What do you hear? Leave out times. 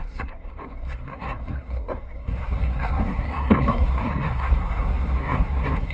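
Water rushing and splashing along the hull of a Weta trimaran under sail, over a low rumble of wind on the microphone.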